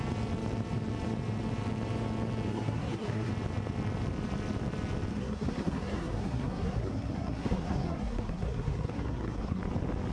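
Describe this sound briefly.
DJI Phantom 2 quadcopter's electric motors and propellers running steadily, heard close up from the camera it carries, with wind noise on the microphone.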